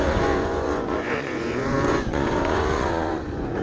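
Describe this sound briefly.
Vintage motocross bikes racing, their engines revving up and down again and again as the riders work the throttles, with more than one bike heard at a time.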